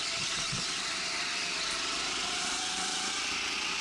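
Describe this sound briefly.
Rental go-kart engine running at speed on a track, its pitch rising and falling as the kart speeds up and slows for corners, over a steady hiss of noise.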